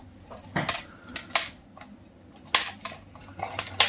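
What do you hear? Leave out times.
Light, scattered clicks and taps of a plastic cup being shaken and knocked over a plastic tub as flakes of grown crystal fall into it.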